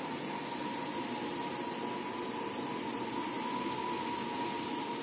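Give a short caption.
Parquet floor-sanding machines and industrial dust-extraction vacuums running together: a loud, steady whine over a constant hiss.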